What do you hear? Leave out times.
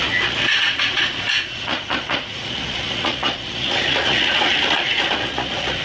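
Diced onions sizzling in oil in an aluminium sauté pan over a gas burner. A cluster of sharp knocks comes from the wooden spoon and the metal pan as the onions are stirred. A steady low hum runs underneath.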